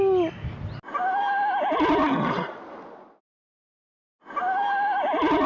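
A horse whinnying twice: the same neigh, wavering in pitch and trailing off, heard about a second apart. A person's voice holds a note in the first half-second.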